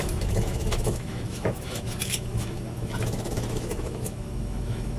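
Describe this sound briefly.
Soft, scattered clicks and taps of small-parts handling as a kids' smartwatch phone is closed up, with a precision screwdriver on its back cover and the plastic case being pressed together.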